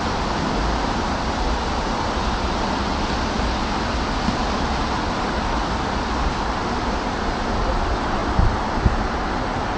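Steady outdoor background noise, an even hiss with wind rumbling on the microphone. A few brief low knocks come about eight to nine seconds in.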